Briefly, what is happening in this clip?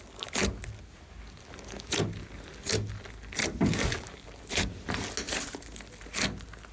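Hands squishing, stretching and folding a large glossy slime mixed with clay and foam.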